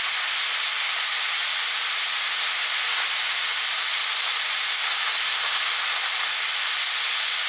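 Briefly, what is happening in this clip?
Handheld gas torch burning with a steady hiss, its flame played on a bend in thick steel angle to heat it.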